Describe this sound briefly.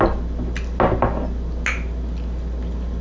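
Drinking from a plastic water bottle.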